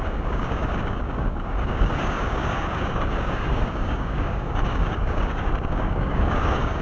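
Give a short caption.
Strong wind buffeting the microphone in a steady low rumble, over the wash of choppy shallow bay water lapping close by.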